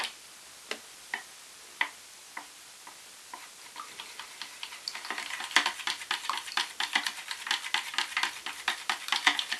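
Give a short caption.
Wooden chopsticks beating eggs and milk in a glass bowl: a fast, dense clatter of taps against the glass, with a few sharper knocks. Later, over a low steady hum, a silicone spatula scrapes and stirs the egg mixture in a frying pan in a dense run of small scraping sounds.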